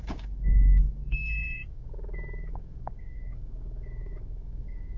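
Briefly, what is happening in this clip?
Car's reverse warning beeper in the cabin sounding as the car goes into reverse.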